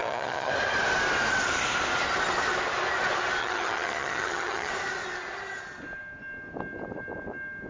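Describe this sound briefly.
Locomotive air horn blowing a chord.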